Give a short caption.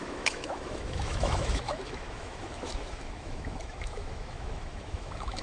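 Shallow seawater sloshing and lapping around a wading person and a shovel probing the seabed, with low wind rumble on the microphone.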